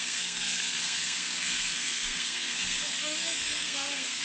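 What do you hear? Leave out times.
Floured burbot pieces frying in hot oil in a cast iron skillet.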